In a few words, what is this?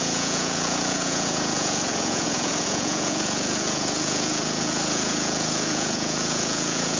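riding mower engine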